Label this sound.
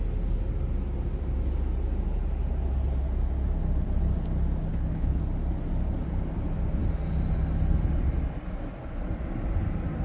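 ferry engine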